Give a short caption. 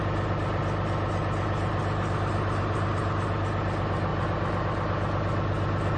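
Truck engine idling steadily, with a fast, even ticking over the hum.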